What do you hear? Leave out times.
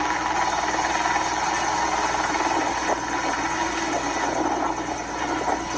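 Small two-seat helicopter's engine and rotor running steadily in a low hover. It is overpitched at the limit of its power and settling toward the water, with an RPM sag that is said to be audible as a sign of power required exceeding power available.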